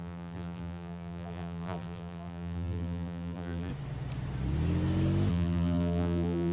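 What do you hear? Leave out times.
Toyota 4x4 trucks' engines revving as they climb a sandy hill.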